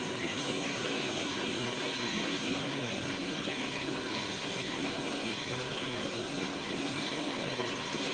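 Steady rushing noise of deep-frying on a gas stove: the burner running under a kadai of hot oil while urad dal vada batter fries in it.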